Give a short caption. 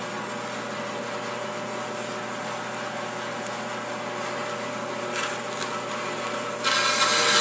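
Band saw running steadily.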